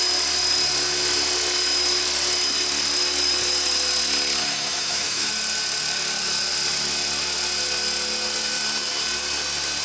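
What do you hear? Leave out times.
Radio-controlled model helicopter hovering and flying low, its motor and rotor making a steady high whine.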